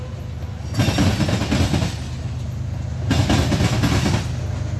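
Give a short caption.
Freight train of covered hopper cars rolling past.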